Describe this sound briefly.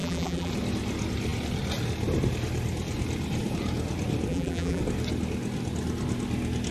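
Antique farm tractor engine running at a tractor pull.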